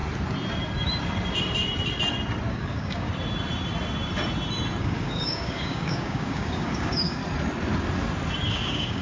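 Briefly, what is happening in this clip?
Motorcycles and scooters riding off a docked vehicle ferry, their small engines running over a steady low engine rumble, with brief high-pitched tones now and then.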